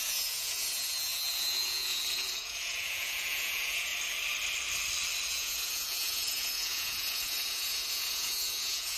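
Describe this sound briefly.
A power tool cutting or grinding metal, running continuously with a faint motor tone that sags and recovers as it bites.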